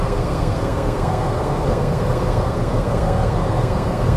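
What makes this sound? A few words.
car interior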